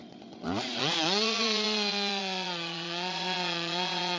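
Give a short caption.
Husqvarna 560XP II single-cylinder two-stroke chainsaw cutting wood. It runs at full throttle.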